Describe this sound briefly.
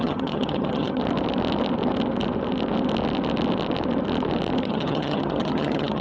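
Steady rush of wind buffeting the microphone on a road bicycle descending at about 30 mph.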